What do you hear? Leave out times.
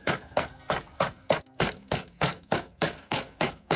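Cleaver chopping raw pork on a wooden chopping board.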